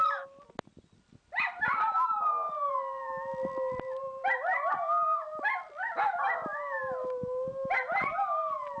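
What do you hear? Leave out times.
Two Italian greyhounds howling together: long, wavering howls in two overlapping pitches that set each other off.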